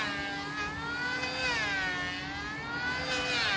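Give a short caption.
A wood-processing machine's motor or saw whining under load.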